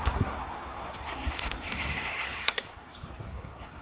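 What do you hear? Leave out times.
Bicycle rolling on asphalt with wind buffeting the microphone.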